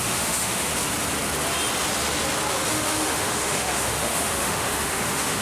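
Steady, even roar of a street tiffin stall: the gas burners under a long dosa griddle running at full flame, blended with street traffic, with faint voices in the background.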